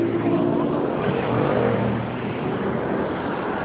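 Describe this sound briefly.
City street traffic.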